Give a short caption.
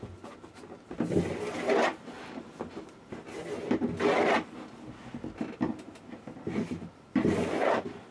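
Kite string being wrapped around a folded cotton T-shirt: irregular rubbing swishes of string and fabric under the hands.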